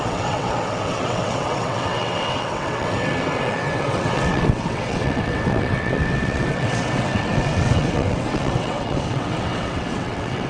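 McDonnell Douglas MD-82's twin rear-mounted Pratt & Whitney JT8D turbofans running at taxi power: a steady rushing jet noise with a high whine over it.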